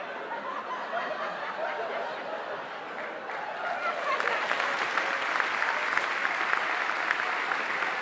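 Audience laughing, then breaking into applause about halfway through, which is louder than the laughter.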